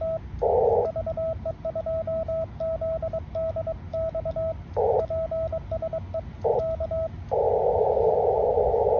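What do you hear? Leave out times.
Morse code (CW) from an amateur radio transceiver: a single steady tone keyed on and off in quick runs.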